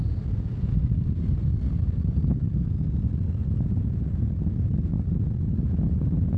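Steady low rumble of wind buffeting the microphone and tyres rolling on a gravel track from a Zero FX electric motorcycle riding along, with a few faint ticks.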